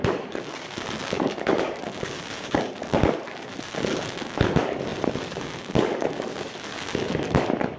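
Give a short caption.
Katan Black Sword single-fuse firework cake firing a rapid, irregular series of shots.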